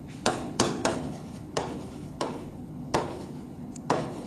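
Stylus tapping and scratching on the glass of an interactive touchscreen whiteboard while words are handwritten: about seven sharp, irregular clicks as the pen tip strikes the screen, with faint rubbing between strokes.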